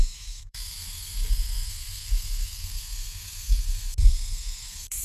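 Aerosol spray-paint can hissing steadily as touch-up paint is sprayed. The hiss breaks off for an instant three times: about three-quarters of a second in, about four seconds in, and near the end.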